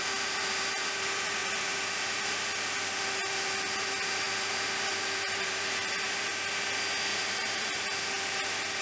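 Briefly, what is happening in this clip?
Shaper Origin handheld CNC router running steadily while it cuts a row of scalloped arcs into a board: an unbroken whine over a hiss of cutting.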